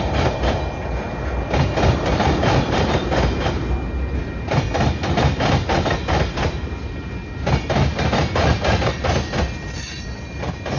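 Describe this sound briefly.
Freight train's tank cars and boxcars rolling past close by: a steady clatter of steel wheels over the rail joints.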